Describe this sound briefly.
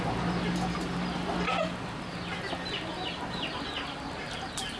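Chickens clucking and chirping continuously in the background, a dense run of short, high calls. A few light clicks from a spoon stirring in a small mesh strainer over a glass.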